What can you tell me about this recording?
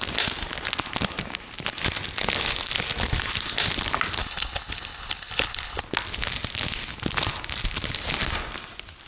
Sound effects > Objects / House appliances
Sound of a small fireplace/hearth. Fire just started in a not too big room. Created as foley for a podcast about a medieval story. Recorded by a Zoom H6 in a medium size room with lots of different kinds of paper and bubble plastic. Nice and cosy fire. Enjoy :-)